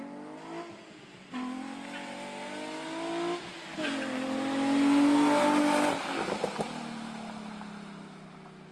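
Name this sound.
car exhaust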